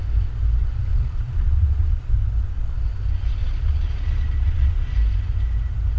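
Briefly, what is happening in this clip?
Steady low rumble of a vehicle driving slowly on a town street, picked up by a camera mounted outside on its hood.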